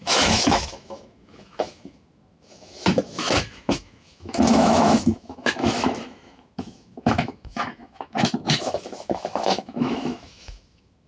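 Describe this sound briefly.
Plastic parts of a Philips Universe FC9004 bagged vacuum cleaner being handled with the motor off: scattered clicks and knocks.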